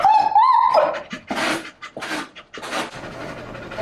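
Keeshond–American Eskimo mix dog giving a wavering, rising whine for about the first second. A few short breathy sounds follow.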